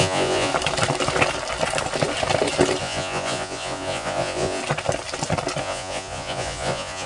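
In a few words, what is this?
frying food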